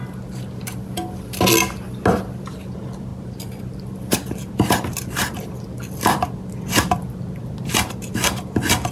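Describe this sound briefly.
Knife chopping scallions and red chilies on a wooden cutting board: separate sharp strikes, single and in short runs.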